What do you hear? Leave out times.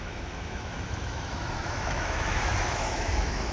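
Street traffic.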